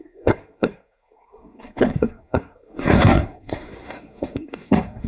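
Handling noise from a camera being picked up and moved: scattered sharp clicks and knocks of hard plastic, with a short rustling scrape about three seconds in.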